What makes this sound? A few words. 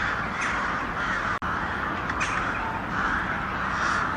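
crow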